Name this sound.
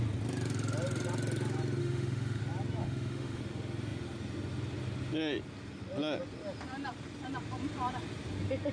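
motorcycle engine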